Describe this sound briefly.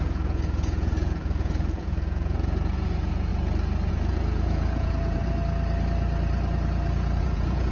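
Massey Ferguson tractor engine running steadily as the tractor is driven along orchard rows.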